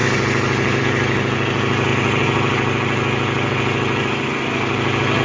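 Boat engine running steadily, a low even drone.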